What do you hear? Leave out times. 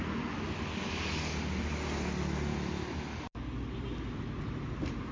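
Steady road traffic, cars and a bus driving by on a city street.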